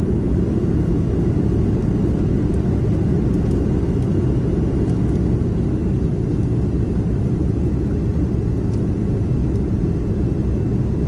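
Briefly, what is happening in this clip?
Steady low rumble inside the cabin of an Airbus A330-300 climbing out after takeoff: its Rolls-Royce Trent 772 turbofan engines and the airflow, heard from a window seat beside the wing, with a faint steady high whine over it.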